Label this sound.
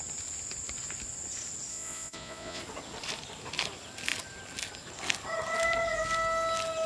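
rooster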